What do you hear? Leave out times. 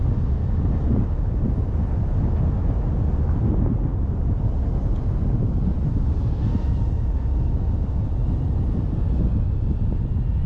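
Steady low rumble of a moving vehicle, with a faint thin whine that comes and goes.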